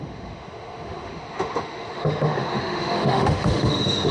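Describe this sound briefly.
Stadler Tango electric light-rail tram-train approaching and passing close by, growing louder as it comes.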